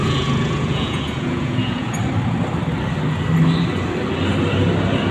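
Street traffic noise: a steady rumble of passing road vehicles.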